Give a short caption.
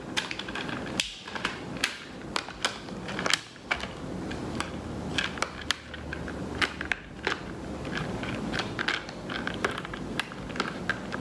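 Plastic case of a 40-colour Staedtler pen set and its pens being handled: irregular clicks and taps with rustling of packaging and paper in between.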